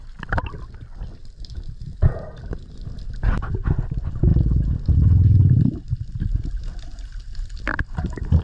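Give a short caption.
Water sloshing and gurgling with many irregular knocks and splashes, loud throughout.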